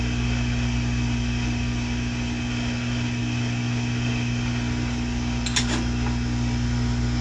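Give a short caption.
Steady electrical hum from a running motor or fan.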